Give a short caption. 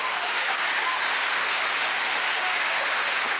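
Studio audience applauding, a steady, dense clapping that keeps an even level throughout.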